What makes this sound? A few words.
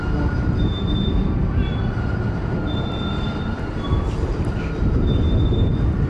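freight train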